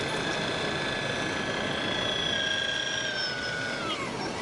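Radio-controlled Volvo EC480D hydraulic excavator model working, its drive giving a steady high whine that sinks in pitch and climbs back up near the end as the boom lifts a loaded bucket.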